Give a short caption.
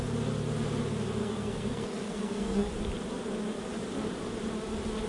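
Many honeybees buzzing in a dense, steady hum at a hive entrance.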